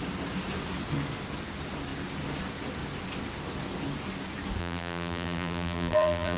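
Steady rain hiss, with a single metallic clank about six seconds in that rings briefly: a stainless steel frying pan knocking against a metal mesh picnic table.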